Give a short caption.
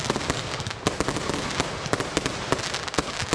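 Fireworks finale barrage.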